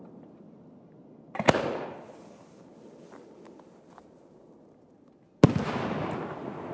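Aerial fireworks exploding twice, about four seconds apart: each a sharp bang followed by a rumbling echo that dies away over a second or more, the second bang the louder and longer.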